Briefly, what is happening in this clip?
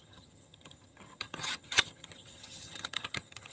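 Cardboard and paper packaging of a phone box being handled.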